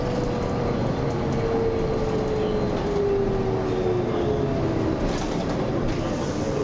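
Inside a 2005 New Flyer transit bus with a Cummins engine and ZF transmission, running over the road with steady rumble and road noise. A whine from the drivetrain falls slowly in pitch as the bus slows toward a red light, with a few short rattles near the end.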